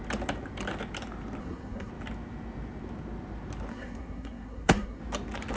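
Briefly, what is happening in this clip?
Typing on a computer keyboard: irregular bursts of keystrokes.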